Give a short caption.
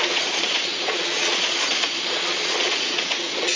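Loaded container wagons of a long JR Freight train rolling past close by, their steel wheels clattering over the rail joints with some wheel squeal.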